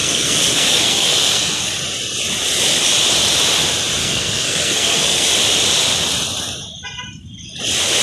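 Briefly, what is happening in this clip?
Choppy lake waves washing and breaking against the shore.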